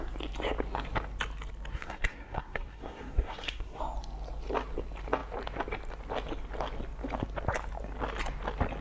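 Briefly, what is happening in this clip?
Close-miked chewing and wet mouth sounds of someone eating soft steamed dumplings, many quick irregular smacks and squelches, over a steady low hum.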